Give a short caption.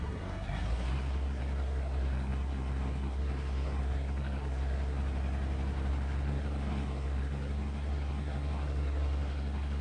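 Ursus 1214 tractor's diesel engine running steadily, heard from inside the cab.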